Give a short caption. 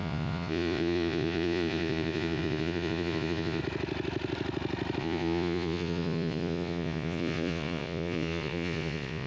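Honda CRF300L's single-cylinder four-stroke engine running steadily.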